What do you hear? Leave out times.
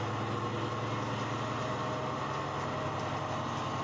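Class 70 diesel-electric locomotive's V16 engine at full power, the thrash of a heavy freight start as it pulls away with about 1000 tonnes of loaded tank wagons.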